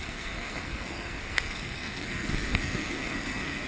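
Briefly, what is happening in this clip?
Wind noise on a handheld camera's microphone, with skis or a snowboard scraping over groomed snow during a descent.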